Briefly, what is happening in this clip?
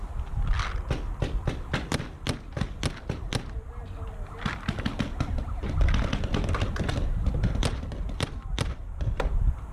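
Paintball markers firing: many sharp pops in irregular volleys, some in quick runs of several shots.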